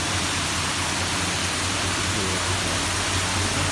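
Steady rushing splash of water jetting from a pipe into a tiled lobster holding tank, with a low steady hum underneath.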